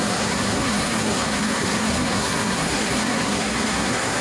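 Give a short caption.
Horizontal hydraulic baling press running: a steady machine hum from its hydraulic power unit, with a faint whine that comes and goes.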